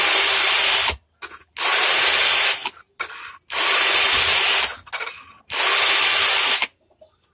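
Cordless drill spinning a sharpening bit against a chainsaw chain's steel cutters, grinding tooth by tooth in four short passes of about a second each with brief pauses between.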